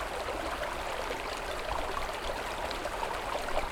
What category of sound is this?
Soundscapes > Nature